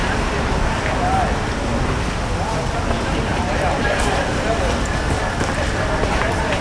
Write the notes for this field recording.
night ambience at landwehrkanal, berlin, wind.